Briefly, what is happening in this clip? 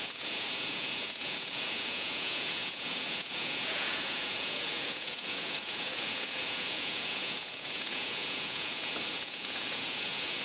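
Steady loud whir of workshop machinery at a laser-welding bench.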